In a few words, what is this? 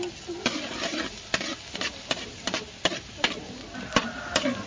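wok stir-fry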